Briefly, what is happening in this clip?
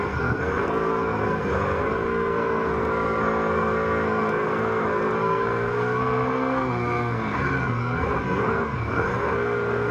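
Superstock speedway race car engine heard onboard at race pace, its pitch dropping and climbing again as it lifts off for the turns and accelerates out.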